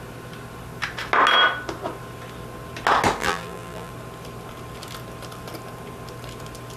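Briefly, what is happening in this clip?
Eggs being cracked: two sharp knocks of shell against a hard edge.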